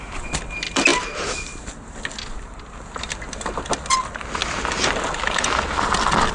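Folding electric bike being handled and mounted, with a few sharp clicks and knocks, then riding off over a gravel track: the tyres crunching on loose gravel, louder toward the end.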